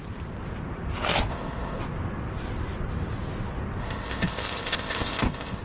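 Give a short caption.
A few sharp knocks.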